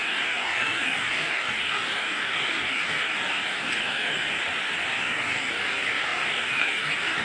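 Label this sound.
rain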